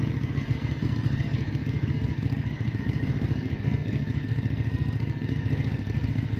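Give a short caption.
Ducati Streetfighter 848's L-twin engine breathing through an Arrow aftermarket exhaust, idling steadily while the bike stands still.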